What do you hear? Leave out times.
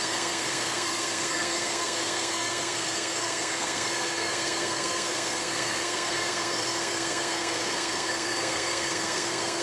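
Dumore tool post grinder running, its wheel grinding the point of a hardened lathe center, with a vacuum cleaner running as a spark pickup.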